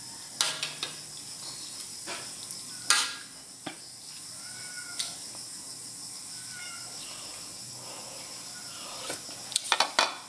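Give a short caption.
Scattered sharp clinks and knocks of a plastic bowl and a metal ladle against a steel wok of simmering soup.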